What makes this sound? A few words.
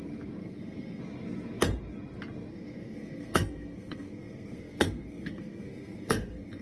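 hammer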